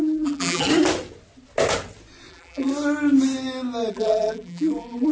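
A young man singing a wavering tune in drawn-out notes, with a sharp crack just before one and a half seconds in.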